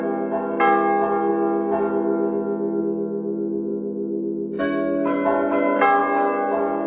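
A peal of five swinging church bells in C (Do3), hung in wooden headstocks and frame and rung by hand. A couple of strokes near the start give way to about four seconds without new strokes. The upper ringing dies away while a steady low hum carries on, then quick strokes resume about five seconds in.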